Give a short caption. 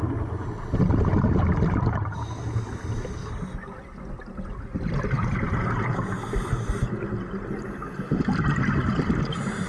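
Scuba diver breathing through a regulator underwater.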